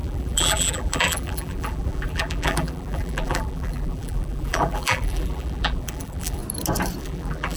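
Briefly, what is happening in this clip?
Scattered light metal clicks and a key jangling on its ring as the lock head of a Bulletproof Hitch locking hitch pin is pushed onto the pin end and shimmied back and forth to seat and lock it.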